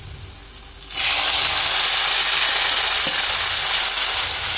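Chopped tomatoes dropped into hot mustard oil and browned onions in a kadhai. A low sizzle jumps about a second in to a sudden loud hiss as the wet tomatoes hit the oil, then goes on as steady, loud frying.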